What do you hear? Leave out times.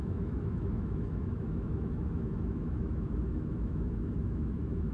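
Boeing 737-500 cabin noise at a window seat over the wing while taxiing onto the runway: a steady low rumble of the CFM56-3 engines at taxi power and the rolling airframe.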